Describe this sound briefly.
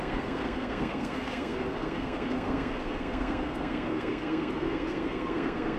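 Mountain bike rolling over rough singletrack: a steady rumble of tyres on dirt and stones with the bike's frame and chain rattling, and scattered small knocks.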